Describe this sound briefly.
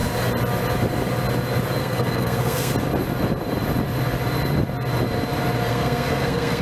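Metra EMD F40PH diesel locomotive passing close by at the head of a bilevel commuter train: a steady engine hum with wheel-and-rail noise and a few sharp clacks.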